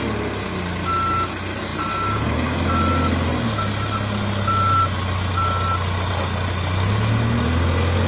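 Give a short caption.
CASE backhoe loader's diesel engine running.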